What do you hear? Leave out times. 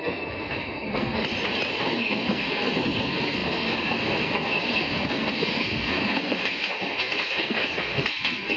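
A Mumbai suburban local train (EMU) passing close on the next track.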